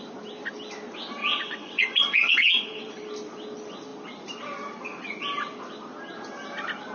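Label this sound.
bulbul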